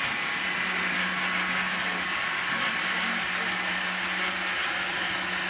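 Roomba robot vacuum running, a steady whirring hum with a constant hiss above it.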